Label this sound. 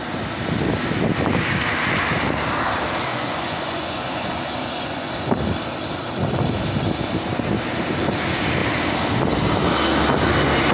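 forage harvester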